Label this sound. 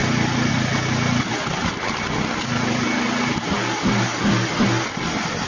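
lawn tractor engine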